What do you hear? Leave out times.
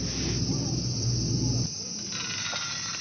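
A loud, steady, high-pitched chorus of summer insects throughout.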